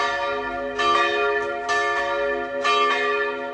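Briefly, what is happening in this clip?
Two swinging church bells, tuned to b' and d'', ringing together in full peal to call to mass.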